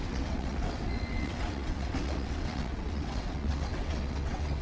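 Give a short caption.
Passenger coaches rolling slowly past on a shunting move, their wheels clicking over rail joints and points, over a steady low rumble.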